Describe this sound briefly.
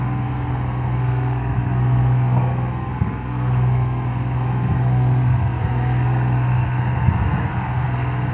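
Diesel engine of a Volvo single-drum road roller running steadily as it compacts soil, a constant drone.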